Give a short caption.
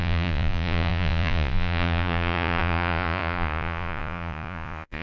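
High-speed rushing of an E5-series Shinkansen passing.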